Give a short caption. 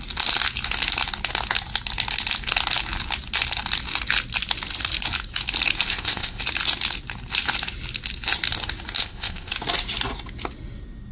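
Shiny plastic wrapper around a small toy figure being torn open and crumpled by hand.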